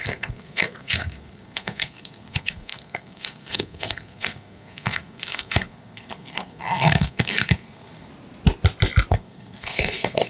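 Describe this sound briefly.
Soft clay being pulled apart and squeezed by hand, giving irregular crackly tearing sounds and scattered small clicks.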